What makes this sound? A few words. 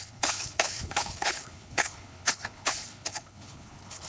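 hoe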